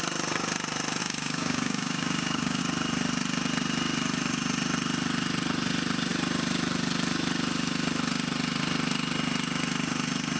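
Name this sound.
lawn tractor engine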